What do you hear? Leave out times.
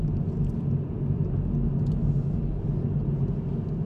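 Car engine and road noise heard from inside the cabin while driving, a steady low hum.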